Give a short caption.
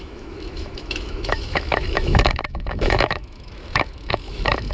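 BMX bike ridden on asphalt and concrete.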